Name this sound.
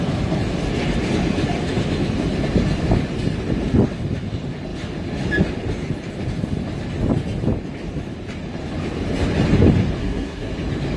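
freight train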